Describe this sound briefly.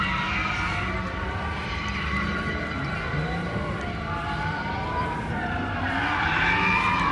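Car engines revving and accelerating, their pitch rising and falling over a steady low rumble.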